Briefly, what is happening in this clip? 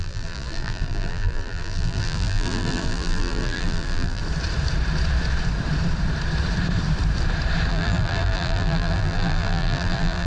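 Wind buffeting the camera microphone while skiing downhill.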